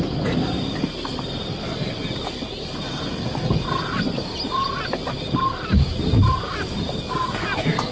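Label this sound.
bird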